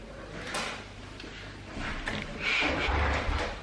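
Soft sucking and slurping noises from eating a jelly straw: a couple of short ones, then a longer one about three seconds in.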